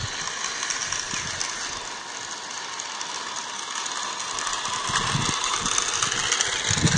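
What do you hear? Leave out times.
Toy radio-controlled Ferrari LaFerrari's small electric motor and plastic gearbox whirring as it drives on tarmac, with a high whine that rises and falls now and then.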